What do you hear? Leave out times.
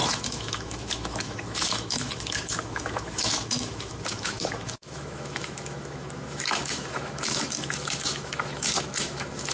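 Slime being poked and pressed by fingers: a dense run of wet clicks and small pops. The sound changes abruptly several times as one clip cuts to the next.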